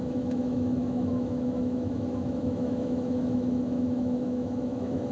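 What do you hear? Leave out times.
Jet airliner's engines humming steadily, heard inside the cabin while the plane taxis, with a constant low drone.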